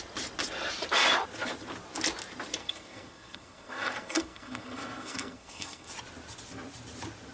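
Metal clicks, knocks and rubbing as a dial indicator on a jointed magnetic-base arm is positioned and clamped. The loudest sound is a sharp clack about half a second in.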